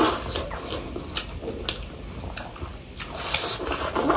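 Spicy instant noodles being slurped and chewed close to the microphone: a slurp at the start, scattered wet mouth clicks, and another slurp swelling near the end.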